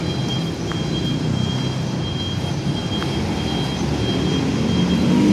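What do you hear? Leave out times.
Steady hum of an engine running, with a thin, steady high tone above it.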